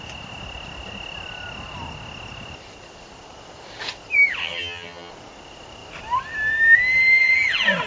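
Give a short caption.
Bull elk bugling.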